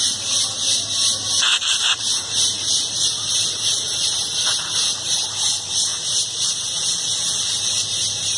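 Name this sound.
insects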